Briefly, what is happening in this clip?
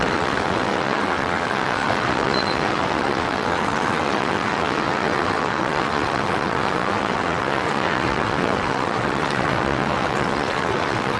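Steady, even noise of wind and river water, with the engine of a passing inland cargo ship mixed in. No separate tones or knocks stand out.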